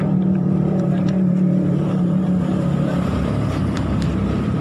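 A motor vehicle's engine running steadily with a constant hum that eases off about three seconds in. Paper and banana leaf crinkle lightly as a rice parcel is unwrapped by hand.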